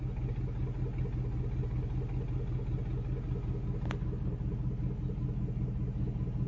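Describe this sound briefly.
Car engine idling, heard from inside the cabin as a steady low rumble.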